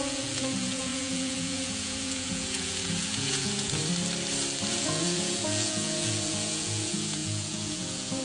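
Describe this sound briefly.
Chopped onion sizzling in vegetable oil in a frying pan.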